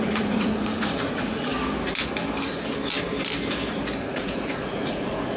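Three sharp plastic clicks, the first the loudest and the last two close together, from hands working the opened induction cooker's plastic case and control-panel board. A faint low hum runs underneath.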